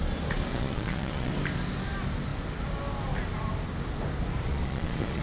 Songjiang St., Banqiao Dist., New Taipei City - At the junction
At the junction, Cries of street vendors, traffic sound
New Taipei City, Taiwan